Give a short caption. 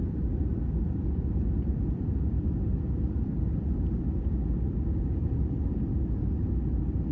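Cabin noise of an Airbus A321-271NEO on final approach: the steady rumble of its Pratt & Whitney geared turbofan engines and the airflow over the wing.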